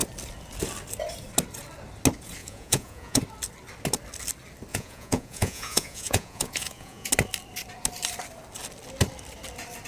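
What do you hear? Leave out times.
A curved chopper blade hacking the husk off a palmyra palm fruit held in the hand.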